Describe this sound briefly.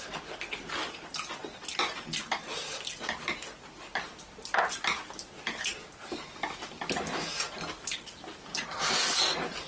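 Close-miked eating sounds: chopsticks clicking and scraping on ceramic plates.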